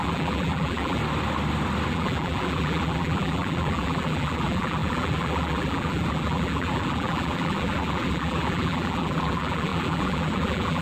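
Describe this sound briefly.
A steady engine drone running at constant speed without change, a low hum under a continuous hiss.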